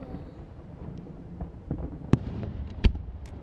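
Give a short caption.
Fireworks display: aerial shells bursting one after another with sharp bangs and a low rumble between them.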